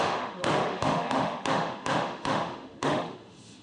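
Hammer striking a wooden top plate to knock it over into plumb: about eight blows, roughly two a second, each with a short ringing tail, stopping about three seconds in.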